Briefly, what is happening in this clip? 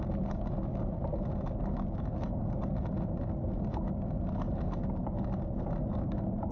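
Steady loud rumble of a bicycle ride: tyres rolling over the trail surface and wind on the microphone, with frequent small knocks and rattles.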